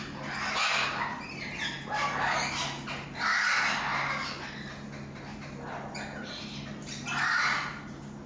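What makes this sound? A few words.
parrot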